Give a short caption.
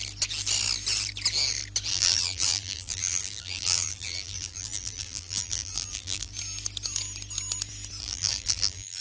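A recording of edible-nest swiftlet calls made for a swiftlet house: the 'night lull' sound played through indoor speakers to keep the birds settled.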